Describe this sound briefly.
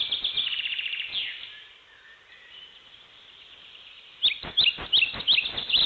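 Small songbird singing in repeated phrases of rapid, high trilled notes.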